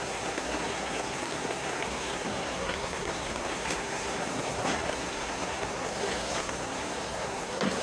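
Pork and kimchi stew boiling steadily in a cast-iron cauldron-lid pan (sotttukkeong), a continuous bubbling sizzle. A few sharp clicks break through, one about three and a half seconds in and two close together near the end.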